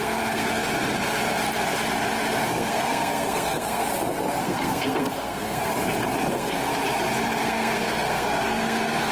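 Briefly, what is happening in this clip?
Volvo EC210D crawler excavator working: its diesel engine runs steadily under load with a hum that comes and goes as the hydraulics work the boom and swing, and a few short knocks from the machine.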